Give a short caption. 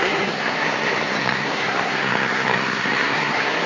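Ursus C-355 tractor's four-cylinder diesel engine running steadily under load while pulling a spring-tine cultivator in fourth gear, heard up close from the driver's seat.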